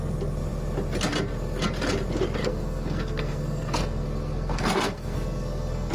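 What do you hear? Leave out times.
A John Deere 6300 tractor's diesel engine running steadily while it powers a rear-mounted backhoe. Irregular sharp metal knocks and clanks come from the backhoe as it swings, dumps and digs.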